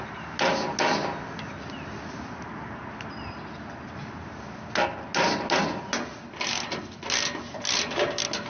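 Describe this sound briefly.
Wera Koloss ratchet used as a hammer on galvanised steel, metal striking metal. There are two double knocks.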